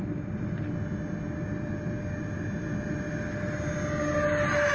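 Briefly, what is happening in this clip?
Electric ducted fans of a radio-controlled Airbus A330-600 model airliner whining steadily while it flies at a distance.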